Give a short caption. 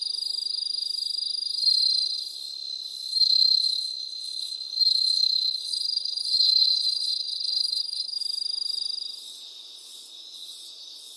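Insects chirping: several high-pitched trills overlapping.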